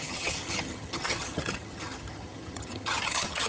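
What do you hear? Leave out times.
Small pointed scissors snipping through patterned designer paper in short, irregular cuts, trimming away the marked corner sections of a scored sheet.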